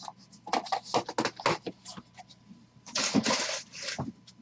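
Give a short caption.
Hands handling a trading-card box and clear plastic card holders: scattered scrapes, rustles and sharp clicks of cardboard and hard plastic.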